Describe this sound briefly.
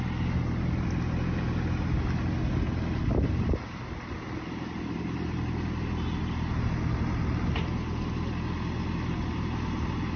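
Kirloskar diesel engine of a JCB 3DX backhoe loader running steadily at a low, even pitch as the backhoe digs.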